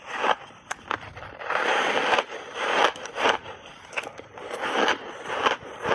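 Purple refrozen ice chunks being bitten and chewed, picked up close to the mouth: an irregular run of crisp crunches, about one to two a second, with sharp crackling snaps between them.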